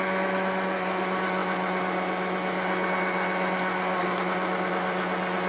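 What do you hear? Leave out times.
Electric countertop blender motor running steadily at one speed, mixing a liquid cake batter as flour is spooned in.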